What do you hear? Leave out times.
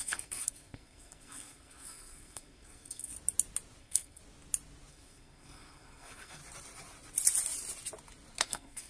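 Paper and card stock rustling and sliding on a work mat as pieces are handled, glued with liquid glue and pressed down, with scattered small taps and clicks.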